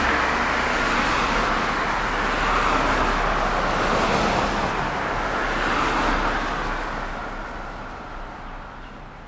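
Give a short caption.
Road traffic.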